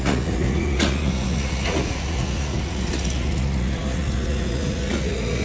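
JCB 3DX backhoe loader's diesel engine running steadily as the backhoe bucket digs into soil and rocks, with a few sharp knocks of stone against the steel bucket.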